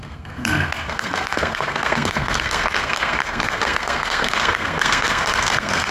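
Crowd applauding, starting about half a second in, with single hand claps standing out sharply from the rest.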